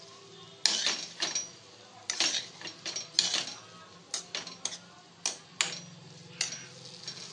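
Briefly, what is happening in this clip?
Wooden spatula scraping and knocking against a steel kadhai as fried noodles are stirred and tossed, in irregular clicks and scrapes, with a light sizzle underneath.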